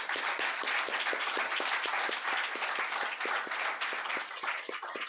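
Audience applauding. One person's claps, close to the microphone, stand out at about four a second. The applause dies down near the end.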